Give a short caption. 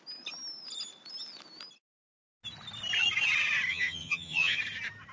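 Gulls calling.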